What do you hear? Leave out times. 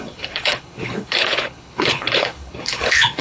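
Plastic Lego bricks clicking and clattering as they are handled, pulled apart and set down on a tabletop, in irregular scattered clicks.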